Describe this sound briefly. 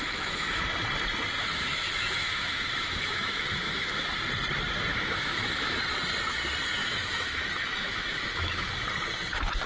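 Underwater ambience recorded during a scuba dive on a coral reef.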